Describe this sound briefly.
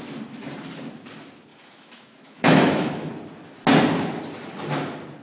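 A wall being broken open.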